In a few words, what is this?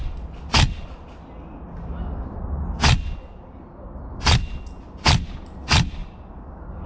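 airsoft rifle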